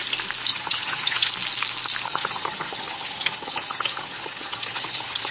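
Pork-rind-breaded pickle chips deep-frying in a small pan of hot oil: a steady crackling sizzle made of many tiny pops.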